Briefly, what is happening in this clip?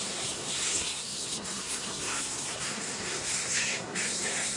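Vacuum cleaner running with a steady rush of air and a faint motor hum as its flat nozzle sucks dust and grime from a keyboard's bare key plate.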